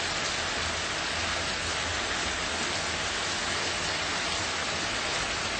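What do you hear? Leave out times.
Mussels cooking in a pan of oil and tomato, sizzling with a steady, even hiss.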